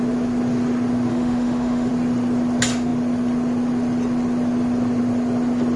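Steady hum of a small electric motor running, one low tone over a light rush of air, with a single sharp click about three seconds in.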